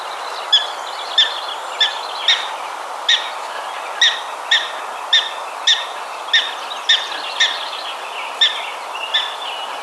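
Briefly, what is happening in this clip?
Black-tailed prairie dog barking again and again.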